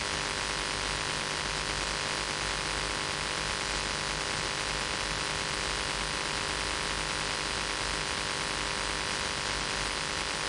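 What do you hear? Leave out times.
Steady hiss with an electrical hum and buzz, unchanging throughout; no voice can be heard over it.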